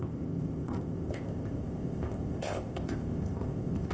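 Pliers clicking against a lawnmower carburetor's fuel line clamp as it is worked off: a few light, scattered metal clicks, the loudest a short cluster about two and a half seconds in, over faint room hiss.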